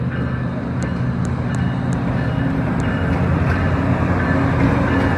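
Diesel switcher locomotive's engine running as it rolls slowly past close by, growing steadily louder. A repeated high ringing tone, like a bell, sounds over it.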